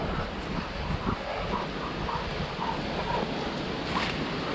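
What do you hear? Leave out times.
Wind buffeting and rustling on a body-worn microphone during a walk, with irregular low thumps of footsteps and movement.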